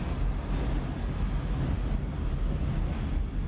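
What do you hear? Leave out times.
New York City Subway 4 train of R142-family cars pulling out of an underground station, a steady rumble of wheels on rail as it moves away.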